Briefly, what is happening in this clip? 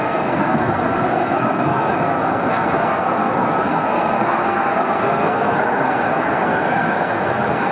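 Military jet engines running on a flightline.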